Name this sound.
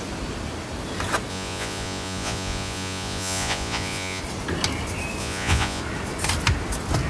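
ratchet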